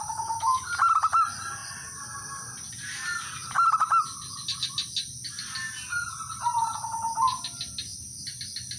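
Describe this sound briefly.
Male zebra dove (perkutut) singing.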